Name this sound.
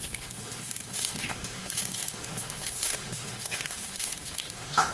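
dough handling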